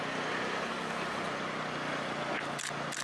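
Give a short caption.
Outdoor street ambience with a faint steady low hum of idling traffic.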